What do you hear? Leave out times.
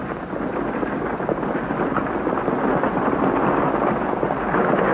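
Horse-drawn wagon approaching on a dirt road: hoofbeats and wheels in a dense clatter that grows steadily louder.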